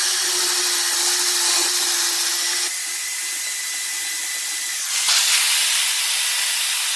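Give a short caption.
Corded electric drill spinning an abrasive sanding wheel against the chest's old leather covering, making a steady abrasive hiss over a faint motor whine.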